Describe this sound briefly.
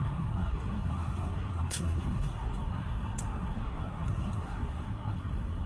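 Mercedes-Benz Citaro II city bus driving, heard from inside the passenger cabin: a steady low engine and road rumble.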